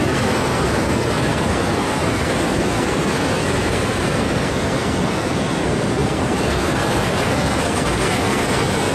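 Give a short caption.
Sea waves breaking on a beach.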